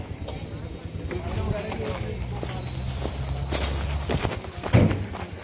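Footsteps on a concrete path, with faint voices in the background.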